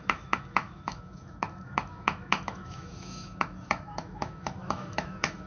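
Sharp clicks and taps, about three a second and unevenly spaced, from hands working on a short PVC pipe slingshot handle as thread is wound and pulled tight around it. The clicks pause briefly about halfway through.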